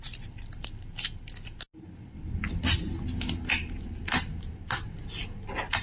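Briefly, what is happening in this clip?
Glossy slime being squeezed and poked by fingers.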